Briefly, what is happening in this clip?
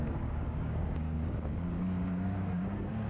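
Can-Am Maverick side-by-side's turbocharged three-cylinder engine running under way, heard from inside the open cab. Its pitch wavers up and down as the throttle changes.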